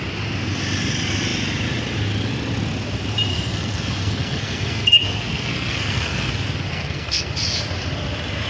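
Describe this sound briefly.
Road and traffic noise from a moving motorcycle in city traffic.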